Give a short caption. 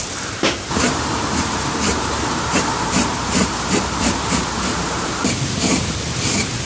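A wooden pencil scratching faintly across copy paper in short, irregular strokes while drawing an outline, with small ticks as the lead touches down.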